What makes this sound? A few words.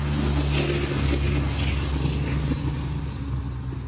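vehicle engine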